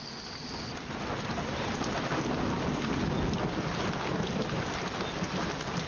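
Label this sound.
rain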